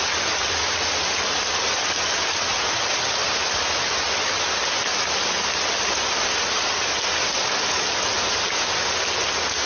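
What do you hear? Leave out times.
Steady rain falling: a continuous even wash of many small drop ticks.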